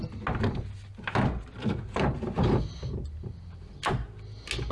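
A string of about ten irregular knocks and thuds from handling: the camera and a cordless work light being moved about and set down.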